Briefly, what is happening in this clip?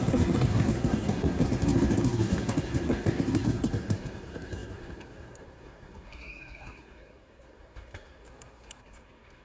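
A ChME3 diesel shunting locomotive with a passenger coach approaches, passes close by and draws away. The engine's steady drone builds as it nears.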